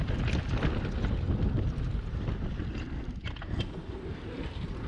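Wind buffeting a GoPro Hero 7's microphone during a mountain-bike descent, a steady low rumble, with tyre noise on the trail and a few short rattles from the bike.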